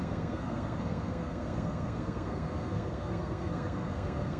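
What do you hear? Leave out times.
Steady cabin roar of an Airbus A320-216 airliner in flight, heard over the wing: engine noise from its CFM56 turbofans mixed with rushing airflow, with faint steady tones running through it.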